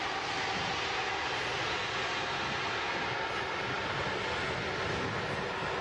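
Airbus A380-800's four Rolls-Royce Trent turbofan engines running steadily as the airliner rolls along the runway: a continuous jet rush with a faint whine.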